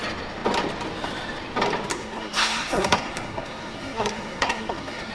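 Precor leg extension machine worked through reps: the weight stack and lever arm slide and clank in a repeating rhythm, a stroke about every second.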